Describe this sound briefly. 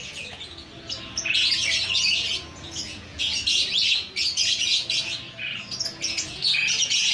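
Many caged lovebirds and other cage birds calling at once: a dense, unbroken, high-pitched chatter of short shrill calls.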